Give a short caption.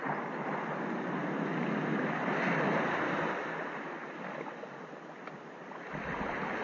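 Ocean waves breaking and washing in.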